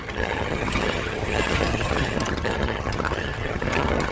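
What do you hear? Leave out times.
Mountain bike riding over dirt singletrack: a steady rumble of tyre and trail noise, with scattered small rattles and knocks from the bike and wind buffeting the microphone.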